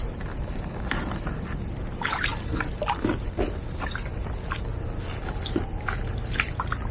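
Small, irregular splashes and sloshes of river water around a landing net held in the shallows, as a barbel being released swims out of the net.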